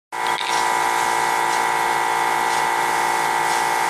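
Steady electrical hum made of several fixed tones, the strongest high and thin near 1 kHz, with a faint tick about half a second in.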